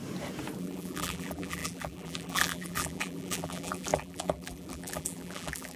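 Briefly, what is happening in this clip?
A knife cutting through a Japanese stargazer's skin and bones on a wooden cutting board, making irregular crunching and crackling clicks.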